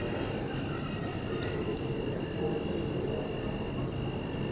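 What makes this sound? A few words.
insects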